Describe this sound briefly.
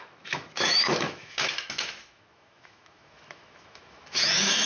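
Milwaukee 18V cordless drill run in reverse, backing lag bolts out of a 4x6 timber.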